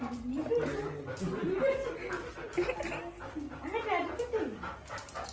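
A dog whining and whimpering in pitched calls that slide up and down, begging for food from a bowl held above it. Voices are mixed in.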